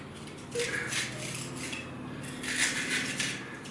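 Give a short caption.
Utility knife cutting and scraping through wet tile adhesive and embedded plaster mesh to clear the opening of a socket box: a series of short scrapes and sharp clicks of the blade.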